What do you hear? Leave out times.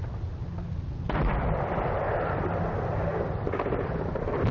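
Battlefield artillery and mortar fire on a 1944 field recording.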